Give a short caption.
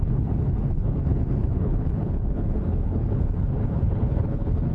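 Car engine and tyre noise heard from inside the cabin while driving on asphalt: a steady low drone whose pitch shifts a little up and down as the engine speed changes.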